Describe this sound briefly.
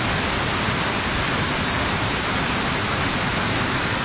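Waterfall and the white-water cascade below it rushing over boulders: a steady, unbroken rush of water with a strong hiss.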